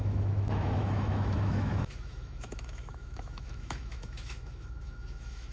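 Shop ambience: a steady low hum with a noisy rush that cuts off abruptly about one and a half seconds in, leaving quieter room tone with a faint high steady tone and a few light clicks.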